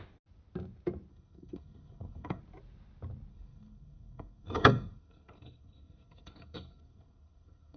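Irregular clicks and knocks of small hard parts being handled, with the loudest knock about four and a half seconds in.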